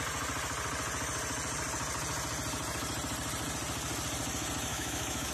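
Single-cylinder diesel engine of a walk-behind tractor running steadily under load with an even, rapid beat, pulling a potato digger through the soil.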